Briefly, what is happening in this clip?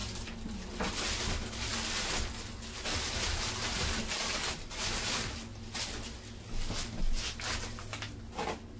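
Plastic grocery bags rustling and crinkling in irregular bursts as produce is handled by a gloved hand.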